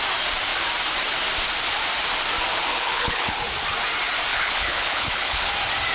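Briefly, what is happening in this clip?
Steady rushing of falling water from an enclosure waterfall.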